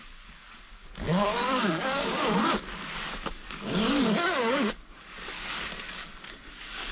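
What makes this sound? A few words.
zipper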